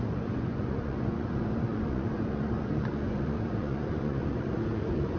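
Steady hum and rushing noise of shop machinery running, with a few low tones held constant.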